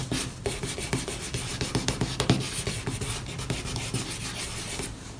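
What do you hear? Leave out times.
Scratchy rubbing of a small paint-covered stamp pressed and worked over a square of cloth on a paper-covered table.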